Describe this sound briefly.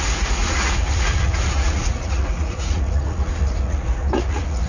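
Rubbing and scraping of packaging being handled while a potted succulent is unwrapped, with a few light knocks. Underneath is a steady low rumble of wind on the microphone.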